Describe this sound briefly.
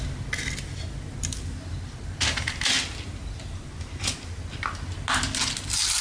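Crystal diamond-painting drills rattling and clinking in a plastic tray and box, with irregular small clicks and taps as drills are picked up and pressed onto the canvas.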